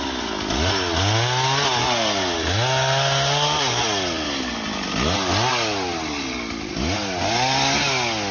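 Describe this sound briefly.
Stihl petrol chainsaw cutting through the trunk and limbs of a felled tree.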